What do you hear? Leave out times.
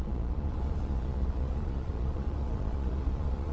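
2021 New Flyer XDE40 diesel-electric hybrid bus running between stops, heard from inside the bus.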